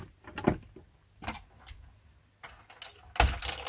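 Plastic keycaps being pulled off a Commodore 64C keyboard with a keycap puller: scattered clicks and knocks, then a louder rattling clatter near the end.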